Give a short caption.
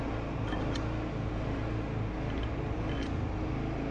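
A steady, low, engine-like mechanical drone.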